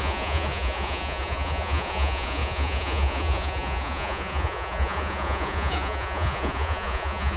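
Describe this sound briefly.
A tour boat's engine running steadily under way, a constant low hum, with the rush of water and air along the hull.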